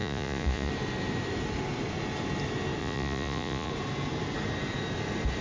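Steady low hum and hiss of the International Space Station's cabin ventilation fans and equipment, with faint steady high tones. Two soft low bumps, about half a second in and near the end.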